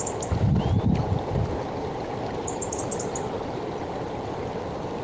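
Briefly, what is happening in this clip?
Steady rush of fast-flowing river water.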